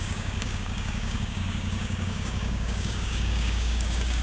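Motorcycle engine idling steadily, a little louder in the second half.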